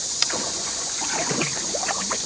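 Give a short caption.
Kayak paddle strokes: irregular splashes and drips of water as a paddle dips and lifts.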